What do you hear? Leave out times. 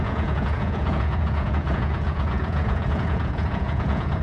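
Roller coaster train rolling out and climbing the lift hill.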